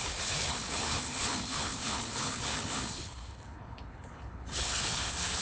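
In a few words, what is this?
cordless ratchet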